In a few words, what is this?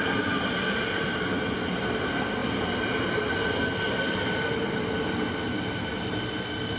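electric train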